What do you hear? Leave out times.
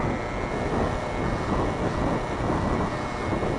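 On-board sound of a Robbe Cessna Cardinal radio-controlled model airplane in flight. Its motor and propeller give a steady high whine that shifts a little in pitch now and then, under heavy wind rush on the on-board camera's microphone.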